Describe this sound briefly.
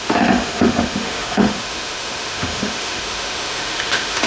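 Stainless steel boat propeller being fitted onto the splined prop shaft.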